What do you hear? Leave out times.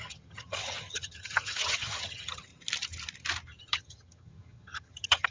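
Dry leaf litter and soil crunching and rustling as a gloved hand and a knife dig a small button mushroom out of the forest floor.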